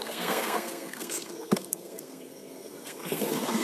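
Paddle strokes in river water beside a small wooden boat: two surges of swishing, splashing water, one about half a second in and one near the end, with a single sharp knock in between.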